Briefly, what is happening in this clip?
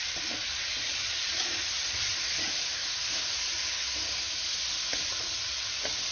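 Raw chicken pieces being stirred into hot fried masala in a metal pan with a steel spoon: a steady sizzle with a few light clicks of the spoon against the pan.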